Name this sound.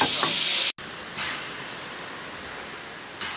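steam locomotive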